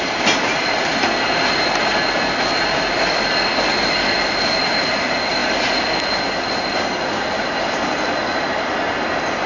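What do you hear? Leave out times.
Passenger train of LRC cars with an F40PH-2 diesel locomotive trailing, rolling over switches and curves: wheels clattering and flanges squealing in thin, steady high tones.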